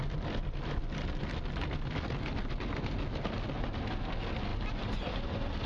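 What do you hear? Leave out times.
Soft-cloth washer strips and water spray of a drive-through friction car wash scrubbing and slapping against the car, heard from inside the cabin: a steady rain-like rush with many quick irregular slaps and a low rumble.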